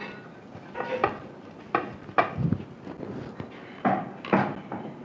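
Half an onion on a fork rubbed over a lightly oiled dosa tawa to season it so the dosa won't stick, in a few short scrapes, with the fork clinking on the metal.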